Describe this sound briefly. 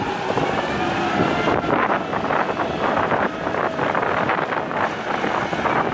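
Massey Ferguson 385 tractor's diesel engine running under the load of an overloaded sugarcane trolley, mixed with wind buffeting the microphone.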